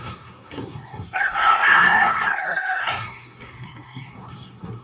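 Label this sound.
rooster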